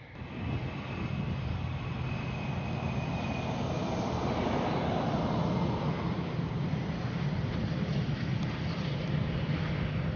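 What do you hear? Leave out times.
Jet engine roar of an F/A-18F Super Hornet's twin General Electric F414 turbofans during takeoff and runway roll, with sudden jumps where the sound changes.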